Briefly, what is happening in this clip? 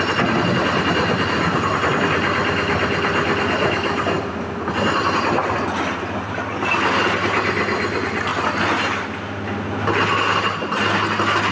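Tata Hitachi crawler excavator working in broken stone: its diesel engine runs steadily under load while the bucket digs and scrapes through the rock pile and dumps it into a dump truck's steel bed, with stone clattering throughout.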